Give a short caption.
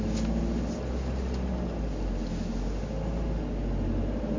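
Car engine idling, heard from inside the cabin, as the car manoeuvres slowly into a parking bay.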